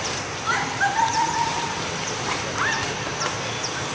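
Monkey calls: a few short pitched cries just before a second in, one held for about a second, then a single arching cry near three seconds, with faint high chirps in the background.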